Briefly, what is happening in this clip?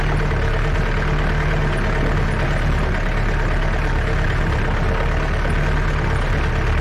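Jeep engine running steadily under load, loud throughout, as the jeep climbs a rough, rocky mountain track in four-wheel drive.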